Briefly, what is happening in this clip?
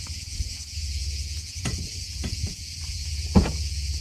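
Rear doors of a Mercedes Sprinter van being opened: a few clicks and clunks from the latch and doors.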